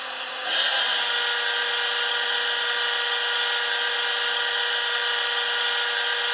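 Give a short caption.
Sound decoder of a Piko TT-scale BR 130 'Ludmilla' model diesel locomotive playing its factory engine sound through the model's small speaker, a steady pitched drone.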